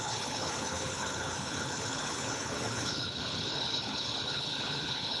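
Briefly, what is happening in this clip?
Angle grinder cutting into a concrete wall: a steady high whine over gritty grinding noise.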